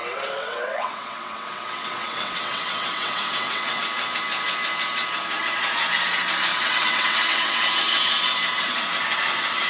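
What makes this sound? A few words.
bandsaw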